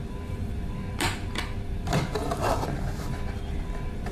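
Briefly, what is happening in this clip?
Plastic packaging being handled.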